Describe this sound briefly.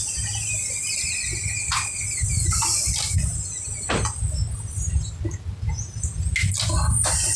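Handling noise as a freshly caught coral grouper is pressed to push air out through venting needles: scattered soft clicks and knocks over a low rumble.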